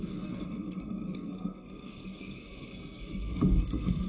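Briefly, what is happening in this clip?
Underwater recording of a diver propulsion scooter's motor, a steady whine on one pitch. Over it come loud low bubbling rumbles from exhaled regulator bubbles.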